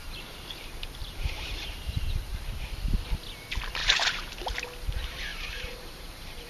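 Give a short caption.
Small birds chirping over a low rumble of wind on the microphone.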